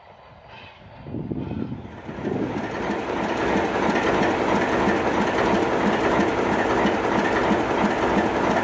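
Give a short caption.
ALCO RS-3 diesel-electric locomotive's 244 V12 diesel engine running steadily and loudly: the typical ALCO sound.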